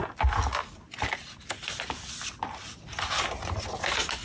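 Paper rustling as the pages and flip-up cards of a handmade junk journal are handled and a page is turned, in a string of short, crisp rustles.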